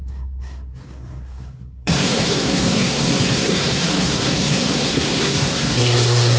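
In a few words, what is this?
shower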